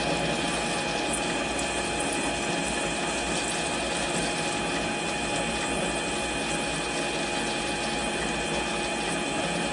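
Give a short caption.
A mini lathe running steadily with a constant whine while its parting blade cuts off a 1-1/4 inch 1018 steel bar.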